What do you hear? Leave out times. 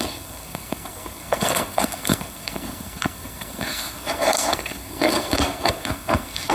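Scissors cutting through the tape and cardboard of a shipping box, with irregular snips, rustling and crinkling of the packaging and a few sharper knocks as the box is handled.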